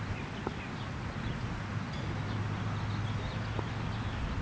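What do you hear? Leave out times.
Outdoor ambience: a steady low hum under an even hiss of background noise.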